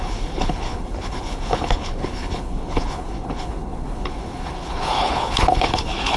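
Footsteps of a hiker on a rocky trail, irregular crunching steps every half second to a second, over a steady hiss.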